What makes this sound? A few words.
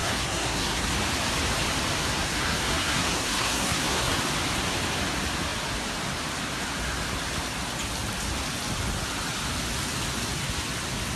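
rain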